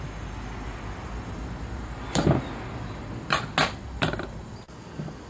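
Scissors snipping through the glued-on sole piece of a bowling shoe: a few sharp snips, the loudest two in quick succession about three seconds in.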